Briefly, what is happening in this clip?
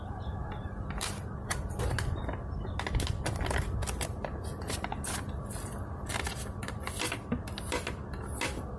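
A sheet of paper being folded and creased by rubber-gloved hands.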